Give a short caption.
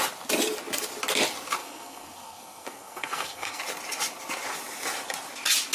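Utility knife blade cutting and scraping a foam nose cone in short, irregular strokes.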